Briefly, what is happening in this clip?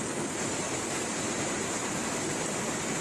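A textile drying range machine running: a loud, steady mechanical noise with a strong hiss on top.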